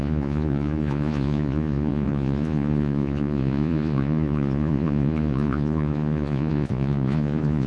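Steady low rumble of wind buffeting the microphone over choppy water, with a few faint ticks.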